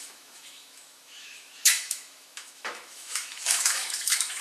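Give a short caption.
Sweet potato leaves being dropped and pressed down into a bowl of water to soak: a series of short splashes and wet leaf rustles.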